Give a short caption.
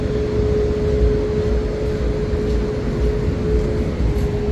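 Steady engine drone holding one pitch.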